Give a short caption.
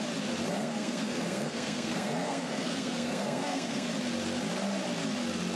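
Ferrari 156/85 Formula One car's 1.5-litre turbocharged V6 running with the car standing still. The revs rise and fall in quick waves as the throttle is blipped again and again.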